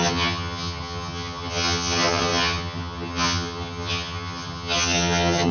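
Electric screwdriver with a long extension bit driving screws into a metal seat bracket, running in short whirring bursts: a loud half-second burst right at the start, a softer one about one and a half seconds in, and another loud one about four and a half seconds in.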